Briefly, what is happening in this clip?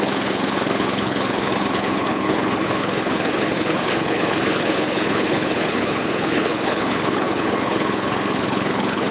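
Case IH ride-on lawn tractor running steadily while mowing grass, a continuous engine hum.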